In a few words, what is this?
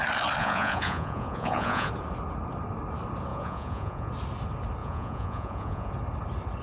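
dog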